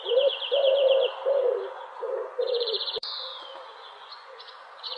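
Partridge calling: a fast, rasping trill repeated three times, over lower, cooing notes in the first half. There is a single sharp click a little after three seconds in.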